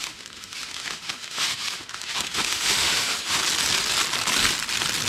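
Plastic wrapping on a gift basket crinkling as it is handled, louder from about two and a half seconds in.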